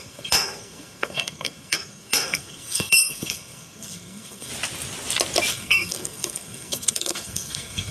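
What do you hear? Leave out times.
Hammer blows on a steel drift, driving a new bearing into the eye of a power steering cylinder's rod end. Irregular sharp metallic clinks, some with a short ring, with a few brief pauses.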